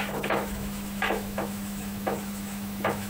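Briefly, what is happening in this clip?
Whiteboard marker writing on a whiteboard: a string of short, faint strokes, over a steady low hum.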